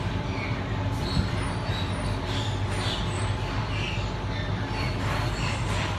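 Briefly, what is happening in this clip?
Sydney suburban electric train running, heard from inside the carriage: a steady rumble and hum of wheels on rail.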